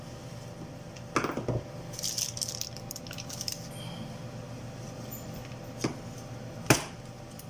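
Knocks and light clatter of a power-supply circuit board and metal parts being handled on a workbench: a few knocks about a second in, light rattling after, and one sharp knock near the end, the loudest. A low steady hum runs underneath.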